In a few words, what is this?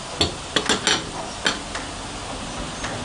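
utensil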